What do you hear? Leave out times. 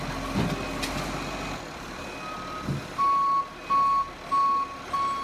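Rubbish truck's engine running steadily, with scattered clunks and knocks.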